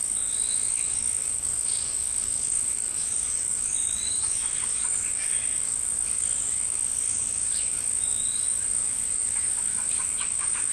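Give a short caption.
Insects keep up a steady high-pitched drone while birds call over it.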